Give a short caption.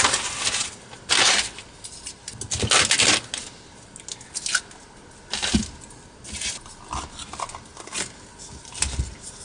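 Cast polyurethane resin parts being pulled out of flexible silicone rubber moulds. Irregular clicks, knocks and scrapes of the moulds and parts being handled, with a few longer rasping, tearing sounds as the rubber is peeled away.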